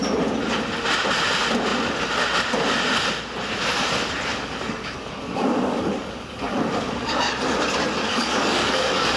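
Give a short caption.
SANY hydraulic excavator demolishing a small building: the engine running under a continuous din of crumpling and crashing corrugated metal sheeting and breaking timber as the bucket tears the structure apart.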